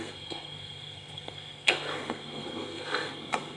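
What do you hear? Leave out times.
Metal ladle stirring thick rice kheer in a pan: soft scraping through the kheer with a few sharp knocks of the ladle against the pan.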